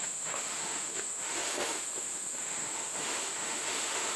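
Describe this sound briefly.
Forest insects droning steadily at a high pitch, over rustling footsteps and handling noise with scattered sharp clicks and knocks.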